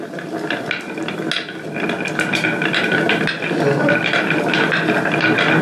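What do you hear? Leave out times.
Marbles rolling down a wooden serpentine slope: a continuous rattle of rapid clicks and clinks as they knock against the curved walls of the wavy wooden channels.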